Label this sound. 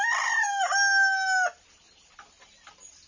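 rooster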